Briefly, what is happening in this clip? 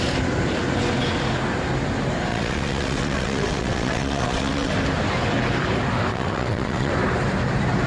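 Steady rumble of city street traffic.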